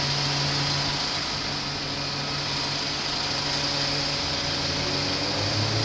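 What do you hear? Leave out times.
Honda XL125V Varadero's small 125 cc V-twin engine running at a low idle, muffled, over a steady hiss.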